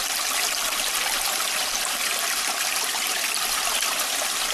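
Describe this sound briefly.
River water flowing over rocks, a steady rushing.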